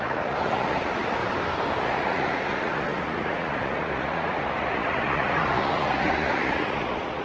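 City street traffic: a steady rush of tyres and engines from passing vehicles, swelling twice as cars go by, with a low engine hum underneath.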